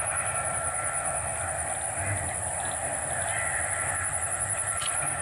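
Birds calling over a steady, finely pulsing high-pitched insect drone, with a single sharp click about five seconds in.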